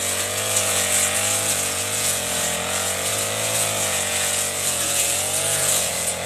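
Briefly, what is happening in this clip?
Backpack four-stroke brush cutter with a Chinese-made Honda-type engine, running at high speed while cutting tall grass. Its pitch wavers up and down as the blade swings through the grass and takes load.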